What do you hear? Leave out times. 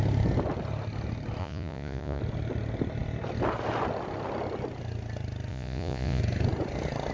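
A motor vehicle's engine running steadily while travelling, with road noise.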